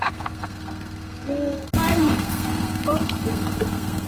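A small engine, most likely a petrol generator, running steadily with an even low hum. About two seconds in the sound abruptly grows louder and rougher, and a woman laughs briefly at the start.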